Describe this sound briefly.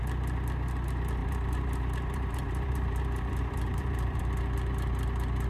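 Tractor engine running steadily under the load of a PTO-driven post-hole auger boring into the soil.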